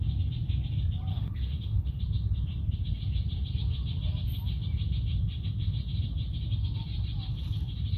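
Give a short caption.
Tropical forest ambience: a steady, high-pitched, finely pulsing chorus of calling animals over a low rumble, with a few brief high chirps.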